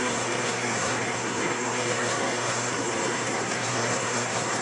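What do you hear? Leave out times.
Clausing metal lathe running steadily under power with an even mechanical whir and hum, during thread-cutting passes with the half-nut engaged on the lead screw.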